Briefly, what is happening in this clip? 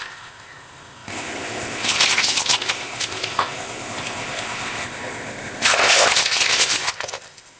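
Brittle objects crushed under a car's tyres: dense crackling and crunching in three bursts, with sudden jumps between them.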